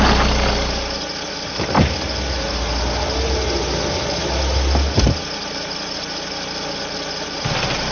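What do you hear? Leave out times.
A car driving: steady engine and road noise, with the low engine tone shifting in pitch a few times and a few short sharp clicks along the way.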